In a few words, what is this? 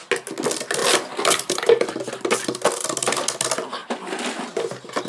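plastic bottle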